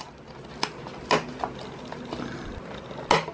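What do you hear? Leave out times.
Scattered small clicks and taps of hands pushing enamel pins into the front panels of cardboard storage bins and handling the cardboard.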